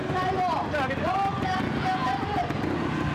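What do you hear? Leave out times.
Trials motorcycle engine running.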